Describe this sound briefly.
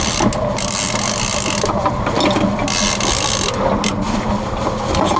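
Hands rummaging through a boat's storage compartment packed with gear, with plastic bags rustling and small items clicking against one another, in several spells.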